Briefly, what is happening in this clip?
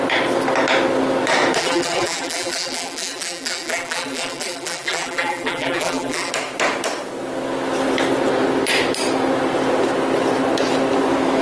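Hand tools clicking and tapping on the metal mounting bolts of a mountain bike's rear shock as the bolts are undone.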